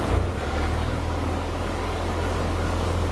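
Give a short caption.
A boat's engine running steadily with a constant low drone, mixed with water and wind noise.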